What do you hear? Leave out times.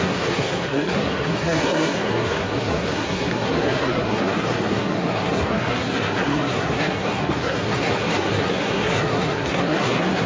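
Freight train cars rolling past at close range: steel wheels clicking over the rail joints over a steady, loud rumble of the train.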